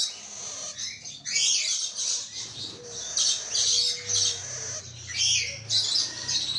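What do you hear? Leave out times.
Birds calling nonstop in a rapid stream of short, high-pitched chirps and squawks, from the black-capped lories and their chick.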